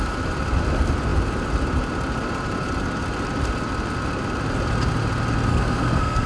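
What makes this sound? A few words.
wind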